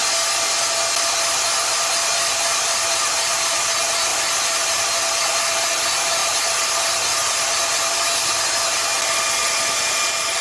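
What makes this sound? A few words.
heat gun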